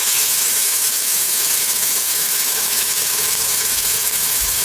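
Chicken breast sizzling in hot olive oil in an Instant Pot's stainless steel inner pot on high sauté: a steady frying hiss as the meat sears.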